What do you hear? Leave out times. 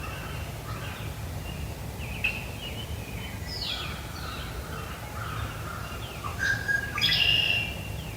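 Songbirds singing faintly.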